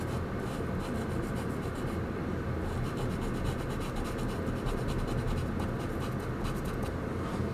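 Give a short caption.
Charcoal scratching across paper in spells of quick, short strokes with brief pauses between them, over a steady low hum.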